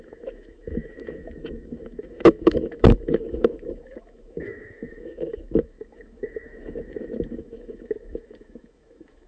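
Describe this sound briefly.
Muffled underwater noise picked up through a dive camera's housing: the diver's breathing bubbles come and go in irregular spells, broken by sharp knocks of gear against the camera.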